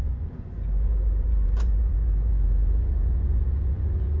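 Low, steady drone of a Scania S500 truck heard from inside the cab while driving, dipping briefly about half a second in. A single sharp click sounds a little over one and a half seconds in.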